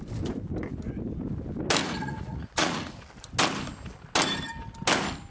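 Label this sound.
gunshot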